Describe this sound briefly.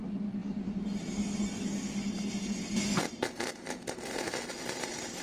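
A small flux-core MIG welder strikes an arc and lays a short weld.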